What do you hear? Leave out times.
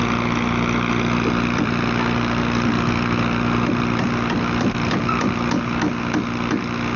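Flatbed truck's engine running steadily as it pulls slowly away.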